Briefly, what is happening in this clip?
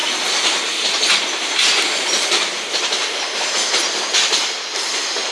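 Container flatcars of a freight train rolling past on the rails: wheels clattering over the joints.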